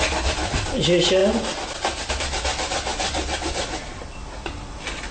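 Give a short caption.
Fresh ginger root being grated on a stainless steel box grater.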